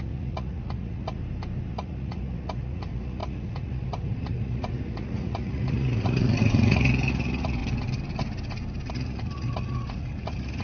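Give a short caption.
Car engine idling.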